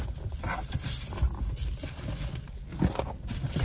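Scattered light knocks, clicks and rustling of objects being handled and moved about, a little busier near the end.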